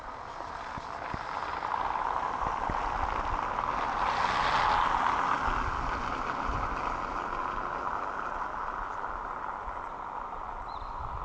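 Steady outdoor city street noise, a rushing hum that swells about four seconds in and then settles, with a low rumble underneath.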